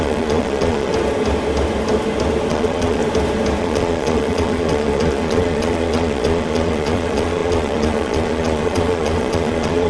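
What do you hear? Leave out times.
Chinese diesel air heater running: its fan hums steadily while the fuel dosing pump ticks rapidly and evenly.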